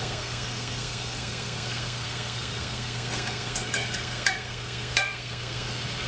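Two seasoned New York strip steaks sizzling steadily in butter in a cast-iron skillet, over a steady low hum. A metal fork clinks against the pan a few times about three and a half to four and a half seconds in.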